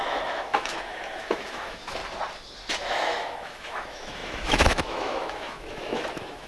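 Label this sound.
breathing, footsteps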